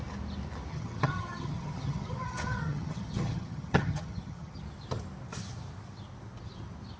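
Basketball being bounced and shot: a handful of sharp thumps and knocks, the loudest about three and a half seconds in. Short chirping calls sound between the impacts.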